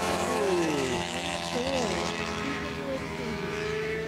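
Several RC racing planes' small engines whine at high revs in overlapping steady tones. About a second in, one drops in pitch as it passes by.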